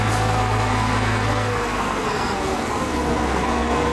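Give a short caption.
SNCF TER diesel railcar pulling away from a station, its engine running steadily under load with a deep hum.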